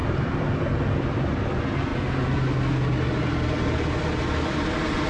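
Motorboat engine droning steadily across the lake, over the wash of wind and water at the shore; it cuts off suddenly near the end.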